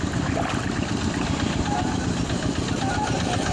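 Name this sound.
engine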